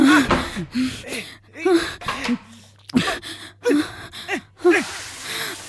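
A woman sobbing hard: short, wavering cries with gasping breaths between them. About four and a half seconds in, a shower starts running, a steady spray of water.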